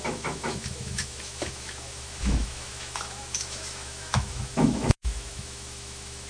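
Handling noises from a hobby brush and tools on a tabletop: a quick run of faint ticks as the brush works over the plastic model, then a soft thud and a few light knocks as the hands and tools leave the model.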